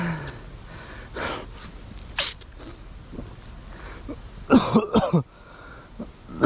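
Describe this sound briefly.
A person coughing in short harsh bursts.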